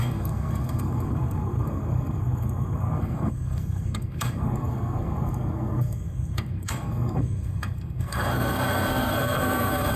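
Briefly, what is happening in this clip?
Bison 420 Airlighter's butane torch flame burning into lump charcoal with a steady low hum, broken by a few sharp clicks.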